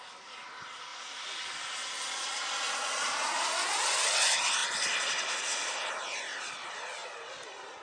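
Radio-controlled scale model F-16 jet flying a pass: its jet engine whine grows louder, peaks about four seconds in as the model goes by, then fades with a falling pitch.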